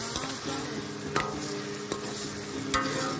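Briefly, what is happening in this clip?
Onions and tomatoes sizzling as they fry in a wok (kadai), with a metal ladle scraping and clanking against the pan as the masala is stirred.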